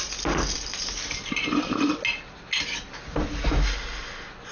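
Glass bong being handled: several sharp clinks and knocks of glass, the loudest about half a second in.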